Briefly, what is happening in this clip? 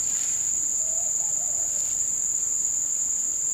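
Steady high-pitched drone of insects in the lakeside vegetation, with a few scattered taps and knocks.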